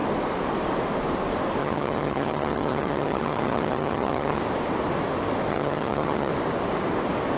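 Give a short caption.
Steady rush of river rapids.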